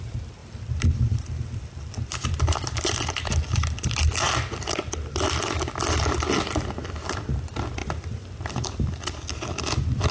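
Foil wrapper of a Topps baseball card pack being torn open and crinkled by hand, a run of crackling starting about one and a half seconds in.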